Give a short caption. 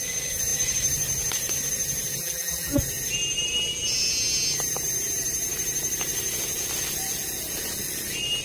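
Forest insects droning.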